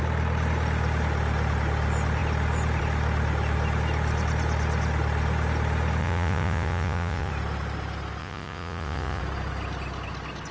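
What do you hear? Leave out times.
Heavy truck engine running with a low, steady hum, its pitch rising and falling as it eases off and picks up again.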